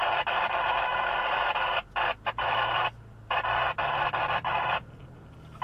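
Two-way radio hissing with loud static in several bursts that cut in and out, like a broken-up transmission with no voice. A vehicle engine runs low underneath.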